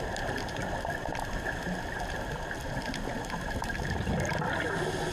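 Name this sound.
scuba bubbles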